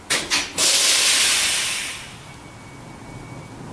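Inside an LVS-97K articulated tram: two short clicks, then a loud hiss of released air that fades away over about a second and a half, followed by a faint thin tone over a low running rumble.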